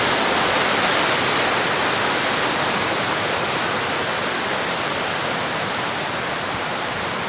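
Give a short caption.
Fast mountain river rushing over rocks.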